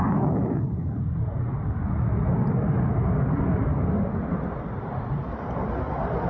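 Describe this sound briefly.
Lockheed Martin F-22A Raptor's twin Pratt & Whitney F119 turbofan engines in flight: loud, steady jet noise.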